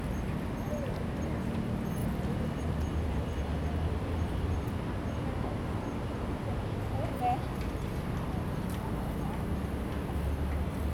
Sec., Xinyi Rd., Da’an Dist. - Traffic Sound
Traffic Sound
Zoom H2n MS+XY
Taipei City, Taiwan, 28 June 2015